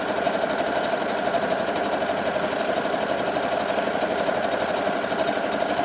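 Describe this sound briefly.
Brother HC1850 computerized sewing machine stitching a decorative pattern through fabric at a steady speed.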